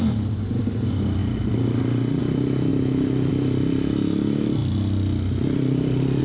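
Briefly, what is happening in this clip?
Go-kart engine at racing pace, heard from on board: its revs repeatedly drop into the corners and climb again out of them, lap after lap.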